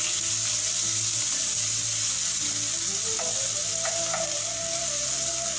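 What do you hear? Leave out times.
Onions, chilies and bean curd sizzling in hot oil in a pan, with a steady hiss and occasional scrapes and clicks as they are stirred with a wooden spatula.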